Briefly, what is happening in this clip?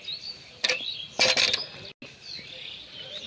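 Metal kitchenware clanking.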